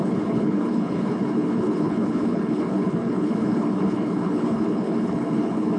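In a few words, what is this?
forge burner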